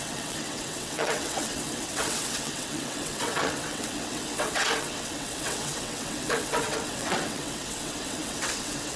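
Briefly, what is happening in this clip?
Burgers sizzling over the flames of a gas grill, a steady hiss with a low hum under it. Occasional sharp clicks and scrapes come through it.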